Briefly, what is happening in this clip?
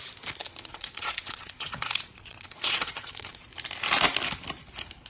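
The wrapper of a football trading card pack being torn open and crinkled by hand, in a run of sharp crackling bursts.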